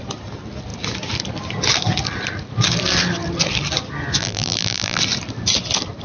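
Dry fallen leaves crackling and rustling in quick, irregular clicks as monkeys shift on the leaf litter, loudest about one and a half seconds in and again near the end.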